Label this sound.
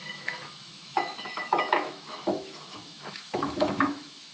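hand tools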